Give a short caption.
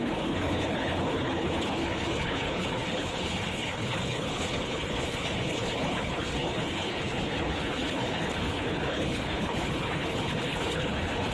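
An old wheel loader's diesel engine running steadily as the loader works a sand pile, with a dense, continuous mechanical noise.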